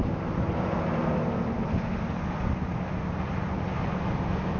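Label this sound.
train horn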